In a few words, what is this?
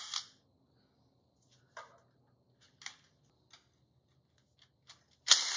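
air wrench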